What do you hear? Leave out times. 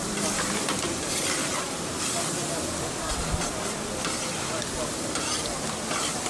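Seafood and sliced peppers sizzling in oil in a wide paella pan, with a metal spatula scraping and clinking against the pan many times as the food is stirred and turned.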